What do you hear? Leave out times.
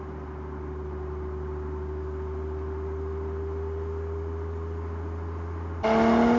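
Mercedes-AMG GLC 43's 3.0-litre twin-turbo V6 running under way at steady revs, with road and wind noise.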